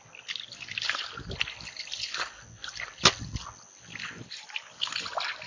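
Shallow muddy pond water splashing, sloshing and dripping in irregular bursts as hands scoop through mud and water plants, with one sharp slap about three seconds in.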